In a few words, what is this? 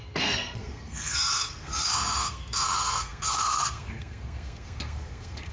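spray can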